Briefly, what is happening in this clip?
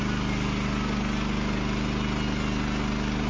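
Kohler gasoline engine of a Woodland Mills HM130 Max portable bandsaw mill running steadily just after its first start of the day.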